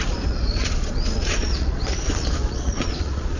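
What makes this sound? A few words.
footsteps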